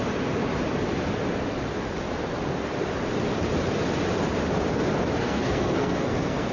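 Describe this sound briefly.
Ocean surf washing in a steady, slowly swelling rush.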